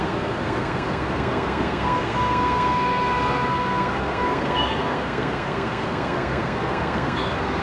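Steady wash of distant city road traffic and rail noise. A thin high tone sounds for about three seconds, starting about two seconds in.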